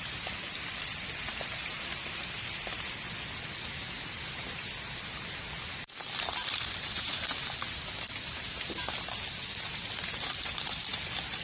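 Steady rain falling on standing swamp water, an even hiss. About six seconds in it cuts abruptly to closer, irregular crackles and rustles over the rain, from a plastic snack bag being handled.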